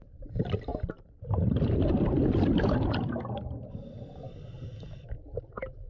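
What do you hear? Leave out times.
A scuba diver breathing through a regulator underwater.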